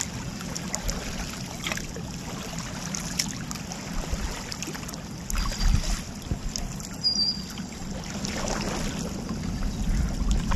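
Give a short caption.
Kayak paddling: a double-bladed paddle dipping and pulling through calm river water, with drips and splashes and occasional light knocks. The whole sound is faint.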